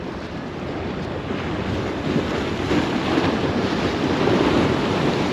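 Ocean surf washing and breaking against the rocks and concrete of a jetty, swelling louder through the middle, with wind buffeting the microphone.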